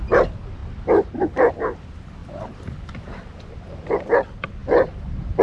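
A dog barking repeatedly: two runs of short barks, the first starting under half a second in and the second starting about halfway through.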